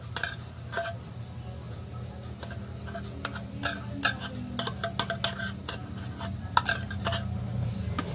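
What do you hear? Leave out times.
Metal spoon clinking and scraping against a small can while scooping thick cream out of it, in quick runs of clicks with pauses between.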